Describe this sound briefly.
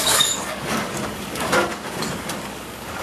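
Kobelco hydraulic excavator at work, its diesel engine a steady drone, with repeated scraping and grinding as the steel bucket pushes against large boulders and rock.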